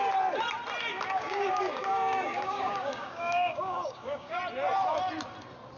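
Several voices shouting short calls to one another across a rugby league pitch, overlapping, with a few sharp knocks in the first couple of seconds.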